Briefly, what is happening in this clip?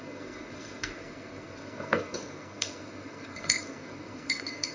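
A scattered run of short clinks and knocks from a table knife and a glass jam jar being handled: a knife set down on a wooden cutting board and the jar opened.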